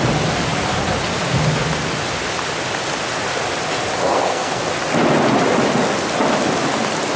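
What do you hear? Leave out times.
Heavy rain falling in a thunderstorm.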